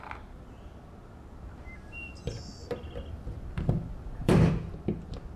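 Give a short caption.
Plastic mechanical keyboard switches snapping into a metal keyboard plate one after another: a string of sharp clicks and knocks, often several in quick succession.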